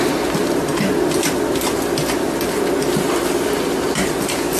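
Fork clicking and scraping against a glass mixing bowl while gently stirring milk into crumbly flour-and-butter biscuit dough: faint, scattered clicks with a low steady hum underneath.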